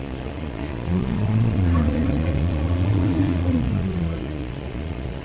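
Alexander Dennis Enviro400 MMC double-decker bus heard from inside the upper deck as it pulls away: over a steady low rumble, a whine rises in pitch and grows louder from about a second in. It then drops in pitch and fades again near the end.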